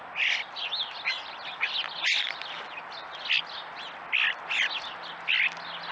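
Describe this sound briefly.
A flock of European starlings chattering.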